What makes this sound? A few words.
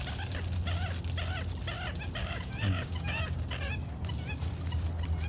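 animal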